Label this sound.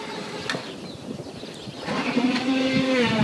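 electric scooter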